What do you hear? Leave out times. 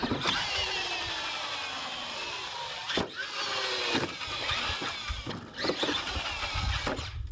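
Radio-controlled monster trucks' electric motors and gears whining, the pitch sweeping up and down as the throttle is worked, mixed with knocks from landings and tyres on dirt. The sound breaks off abruptly a few times.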